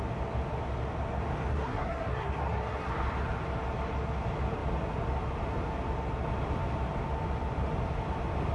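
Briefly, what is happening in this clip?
Steady engine and road noise inside a vehicle's cab while it cruises at motorway speed.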